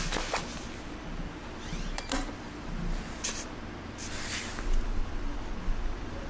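Sharp plastic clicks as the two halves of a Tesla Model S key fob are pressed and snapped back together, then a click as the fob is set down on a tabletop. A low rumble rises over the second half.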